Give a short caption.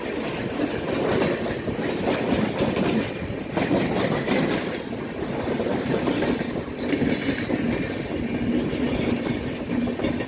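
Mumbai suburban local train running at speed, heard from its open doorway: a steady, loud noise of steel wheels on the rails.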